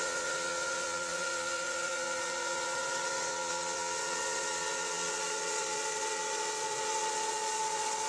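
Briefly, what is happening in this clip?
Terminator Zoom CNC stone router running a diamond profiling tool along a stone countertop edge under water spray: a steady, loud whine of several held tones over a hiss.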